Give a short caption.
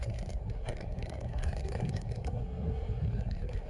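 Wind rumbling and buffeting on the microphone of a camera riding along on a moving bike, with frequent small knocks and rattles from bumps in the road.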